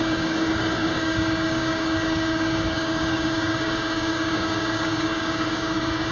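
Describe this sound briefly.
Electric drive motor of a homemade solar boat running steadily under way, with a constant whine that holds one pitch over a steady rushing noise.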